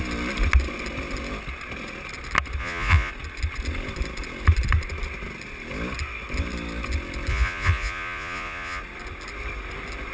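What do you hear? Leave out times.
Dirt bike engine revving up and down over and over as it is ridden slowly over rough trail. Sharp knocks and clatter come from the bike striking rocks and logs.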